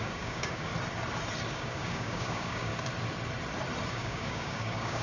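Semolina and sugar syrup bubbling and sizzling in a steel pan as halwa cooks, over a steady low hum, with a couple of faint clicks of the stirring spoon.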